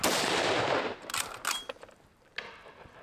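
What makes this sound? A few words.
rifle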